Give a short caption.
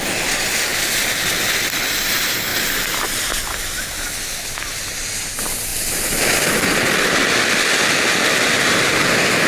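Several small youth firework fountains hissing as they spray sparks.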